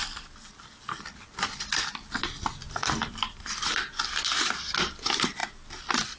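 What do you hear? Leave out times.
Folded paper crinkling and crackling as hands open out and shape an origami basket: irregular sharp crackles and rustles.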